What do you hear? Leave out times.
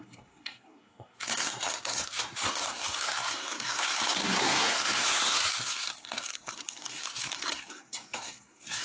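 A plastic bag of dry vermicelli crinkling as it is opened and the noodles are poured into a pot.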